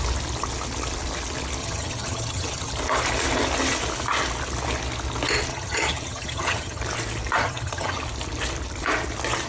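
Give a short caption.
Pork and coconut milk simmering and sizzling in a stainless steel wok.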